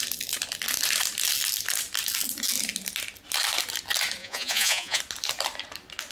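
Foil wrapper of a Magic: The Gathering collector booster pack crinkling in irregular bursts as it is handled and torn open by hand.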